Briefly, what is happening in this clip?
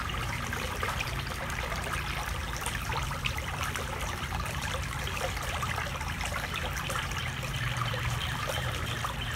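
Shallow creek water trickling and babbling over stones in a riffle.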